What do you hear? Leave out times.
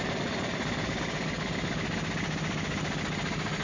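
Bumsted and Chandler high-speed steam engine, driving a Johnson & Phillips dynamo, running at half throttle, about 300 RPM: a fast, steady, even beat of the engine running.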